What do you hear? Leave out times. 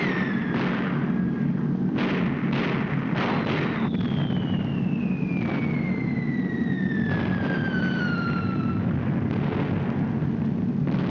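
Falling-bomb whistles dropping steadily in pitch, two long ones, with a string of about a dozen bomb explosions, over the steady drone of a B-17 Flying Fortress's four engines.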